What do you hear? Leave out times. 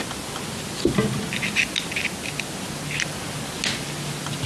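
Pen scratching on paper, with light ticks and taps from pens being handled.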